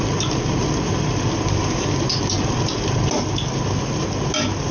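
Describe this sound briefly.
Metal slotted ladle stirring shrimp in sauce in an aluminium pot.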